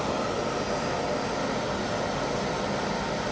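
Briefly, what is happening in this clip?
Hand-held hair dryer blowing steadily, drying wet watercolour paint on paper.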